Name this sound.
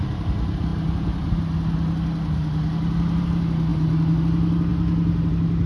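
car engine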